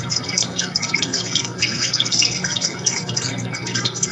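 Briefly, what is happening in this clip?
Aquarium water trickling and splashing steadily, with a faint steady low hum underneath.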